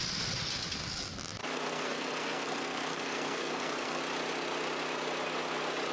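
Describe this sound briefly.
Woodland Mills HM130 Max bandsaw sawmill's gas engine running wide open while the band blade cuts through a black walnut log, with a strong high hiss over the engine.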